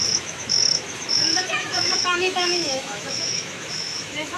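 Cricket chirping in evenly repeated high-pitched pulses, about three every two seconds. A faint voice is heard in the background around the middle.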